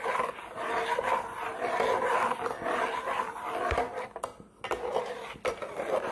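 A spoon stirring and scraping the bottom of a pot of simmering cream as it is cooked down into desi ghee, in repeated strokes with small clicks against the pot, with a brief pause a little past halfway. The constant stirring keeps the cream from catching on the bottom.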